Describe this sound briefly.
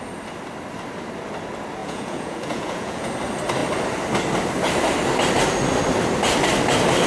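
R62A subway train pulling into an elevated station and braking to a stop. It grows louder as it approaches.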